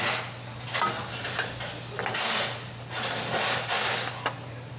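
Hands fitting a new spin-on oil filter onto the engine's filter mount: a couple of sharp clicks and several short rubbing swishes as the filter is handled and screwed on, over a steady low hum.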